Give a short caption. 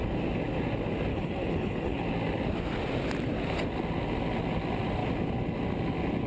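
Steady rush of wind and road noise from a motorcycle travelling at highway speed, picked up by a camera mounted on the bike.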